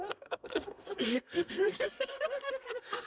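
Young men laughing and chuckling, with snatches of unclear talk mixed in.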